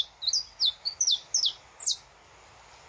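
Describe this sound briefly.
Saffron finch (canário-da-terra) singing.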